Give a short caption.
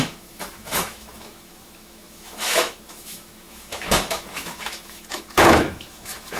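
Kitchen handling sounds on a granite counter: a ceramic mixing bowl and containers being set down and moved.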